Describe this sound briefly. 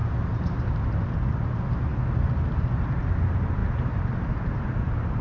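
Steady low rumble of distant motor traffic.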